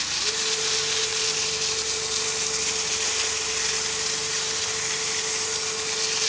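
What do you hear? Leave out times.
Wood lathe running steadily with a held whine as the bowl spins under a finishing rag.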